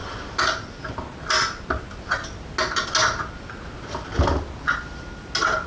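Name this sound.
wrench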